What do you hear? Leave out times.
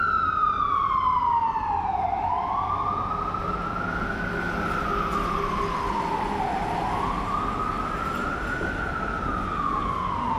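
Emergency vehicle siren on the wail setting.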